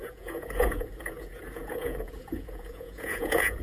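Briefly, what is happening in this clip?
Choppy river water slapping against an inflatable boat's tubes in uneven surges.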